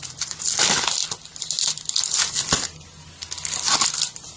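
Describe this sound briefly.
Plastic shrink wrap being torn and peeled off a Blu-ray case, crinkling in irregular bursts with sharp crackles.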